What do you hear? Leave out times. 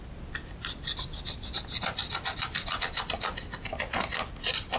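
A tool scraping pressed eyeshadow out of the pans of a plastic palette: runs of quick scratchy strokes, several separate bursts of them.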